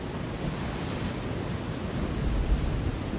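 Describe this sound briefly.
Sea waves surging and washing against rocky cliffs.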